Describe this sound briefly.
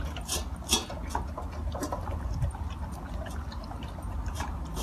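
A Golden Retriever and another dog eating dry kibble from stainless steel bowls: crunching with scattered sharp clinks of food and teeth against the metal, a few louder than the rest. A steady low rumble sits underneath.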